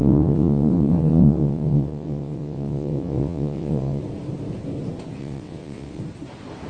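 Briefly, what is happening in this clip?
Thunder rolling in long low rumbles.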